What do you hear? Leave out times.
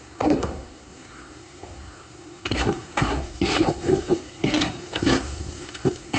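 Onions, green chillies and herbs frying in oil in a large metal pot, with a faint steady sizzle.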